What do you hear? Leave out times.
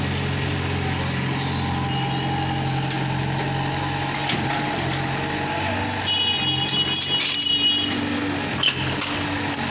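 Excavator's diesel engine running steadily close by as its bucket digs up broken road surface, with a few sharp knocks.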